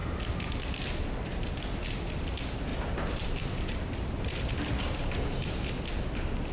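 A 3x3 speedcube being turned fast by hand: a quick, irregular run of plastic clicks and clacks as its layers are turned during a solve.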